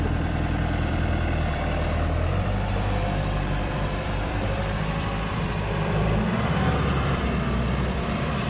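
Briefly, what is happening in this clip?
John Deere 5085E tractor's four-cylinder diesel engine running as the tractor is driven, its note stepping up and down with engine speed several times.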